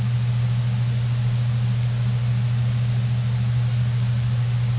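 Steady low electrical hum, one unchanging deep tone with a fainter overtone above it, running under the room sound.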